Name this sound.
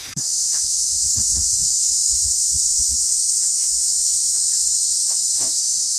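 insects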